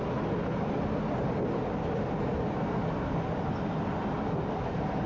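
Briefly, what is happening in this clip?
Steady running noise of a C751B MRT train at speed, heard inside the carriage.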